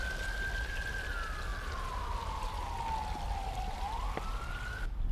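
An emergency vehicle siren wailing, its pitch rising and falling slowly over a steady hiss of city background noise, cutting off suddenly near the end.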